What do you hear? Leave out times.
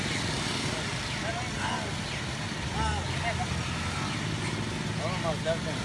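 Street traffic: vehicle engines running steadily close by, under scattered voices of people calling out.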